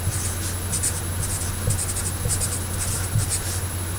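A felt-tip marker writing on paper: quick, irregular runs of short scratchy strokes as words are written out by hand, over a steady low hum.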